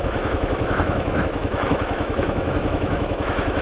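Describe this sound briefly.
Kawasaki KLR650 dual-sport motorcycle's single-cylinder engine running while ridden over a rough dirt trail, with frequent knocks and rattles from the bike over the ground.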